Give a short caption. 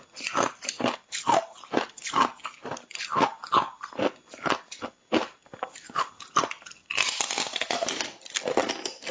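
A person biting and chewing thin slabs of hard clear ice up close.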